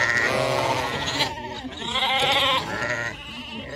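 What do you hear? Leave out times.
A yard full of young sheep bleating, with many overlapping calls one after another.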